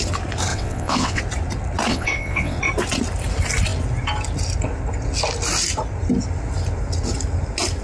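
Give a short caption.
Irregular light metallic clicks and taps of main bearing shells being seated by hand into the crankshaft saddles of a Cummins KT1150 engine block.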